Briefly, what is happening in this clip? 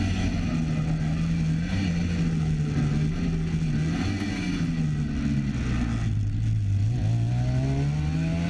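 Classic racing motorcycle's engine at full throttle, heard from on the bike.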